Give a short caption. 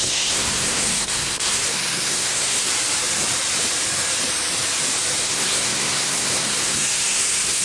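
Air spray gun hissing steadily as it lays a finish coat onto a wooden dresser.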